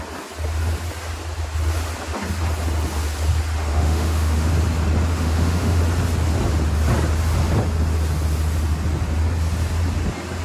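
Longtail boat's engine running steadily, with wind buffeting the microphone and water rushing past the hull.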